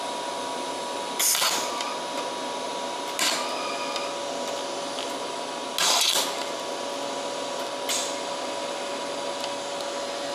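MIG welder striking short tack-weld arcs on thin sheet metal: three brief noisy bursts and a fainter fourth, the arc cutting in and out from a poor ground. A steady machine hum runs underneath.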